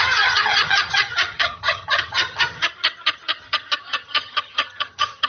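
A person laughing in a long run of quick, even 'ha' pulses, about five a second, lasting about six seconds.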